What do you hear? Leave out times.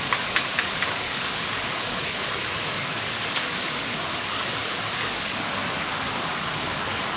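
Steady hiss of a small stream running.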